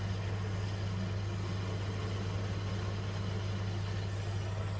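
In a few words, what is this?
lathe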